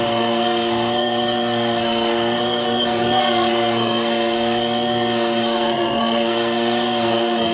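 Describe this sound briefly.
Lawn mower engine running steadily at full throttle while cutting grass.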